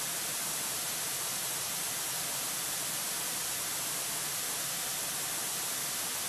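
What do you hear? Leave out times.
Steady hiss of static from the eagle nest camera's audio feed, even throughout and strongest in the high treble.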